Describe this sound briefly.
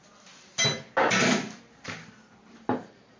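A utensil clinking and knocking against a small glass bowl of egg yolk and milk glaze: a handful of separate short clinks.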